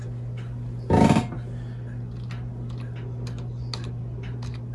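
Keystrokes on a computer keyboard as a password is typed in: a few slow, separate clicks over a steady low hum, with one brief louder noise about a second in.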